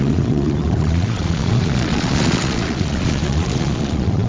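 Distant Boeing 737-400 with CFM56 turbofan engines climbing out after takeoff: a steady low jet rumble.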